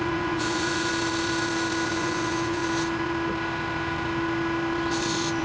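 Metal lathe running with a steady motor whine as a carbide insert tool turns the outside of a round metal workpiece, throwing curled chips. The high cutting hiss drops out twice.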